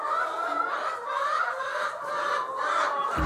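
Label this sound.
chicken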